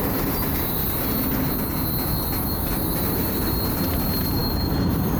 Binaural - Walking along the railroad, I heard some signs that a stalled train may be preparing to move...
CA14 > DR100 MK2
Houston, TX, USA, 16 November 2012, 16:30